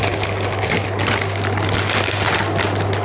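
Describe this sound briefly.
Clear plastic bag crinkling and rustling in irregular crackles as it is handled and opened, over a steady low hum.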